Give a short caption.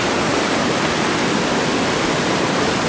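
Mountain river rushing steadily over rocks and small rapids.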